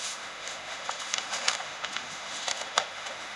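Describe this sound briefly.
A sheet of printed paper being creased and folded by hand into a paper airplane: irregular crinkles and crackles of the paper.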